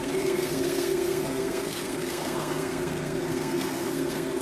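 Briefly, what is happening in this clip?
Snack-frying production line running: a steady machine hum of several constant tones over an even hiss, with no change in speed or load.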